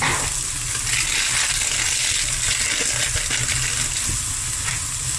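Diced vegetables frying with a steady sizzle in a stainless steel pot. Over it, a plastic bag of salt crinkles irregularly as it is handled and shaken over the pot, loudest from about a half to three and a half seconds in.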